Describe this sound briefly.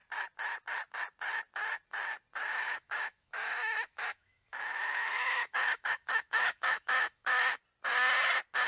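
Recorded hen call played as a lure for wild cocks. It opens with a long call rising in pitch.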